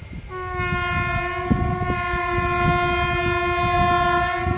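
An Indian Railways express locomotive's horn sounded in one long, steady blast of about four seconds, the usual warning ahead of a level crossing, over a low, irregular rumble.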